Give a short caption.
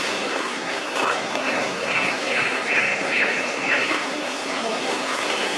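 Steady outdoor background hiss among trees where macaques sit.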